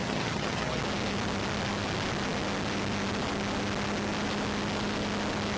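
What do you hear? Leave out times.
Radio-controlled model plane's motor and propeller droning steadily, heard from a camera on board in flight, under a loud rush of wind noise.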